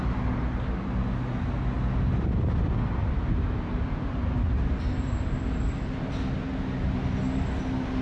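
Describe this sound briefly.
Road traffic on a city street: a steady low rumble of engines with a faint constant hum.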